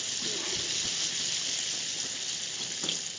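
Sardines sizzling as they fry in oil in a frying pan: a steady hiss that swells just after the start and eases a little near the end.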